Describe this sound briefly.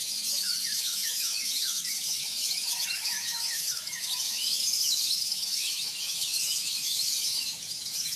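Many caged songbirds of mixed species chirping and twittering at once in a dense, unbroken high-pitched chorus.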